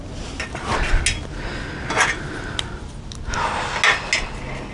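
Handling noise of a Canon FTb film camera body being picked up and turned in the hands: rustling with a few sharp clicks and knocks, the loudest about three and a half seconds in.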